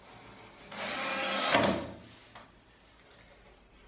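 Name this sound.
cordless drill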